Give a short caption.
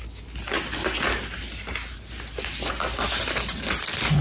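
The cardboard and paper packaging of an Apple Magic Keyboard being opened and handled.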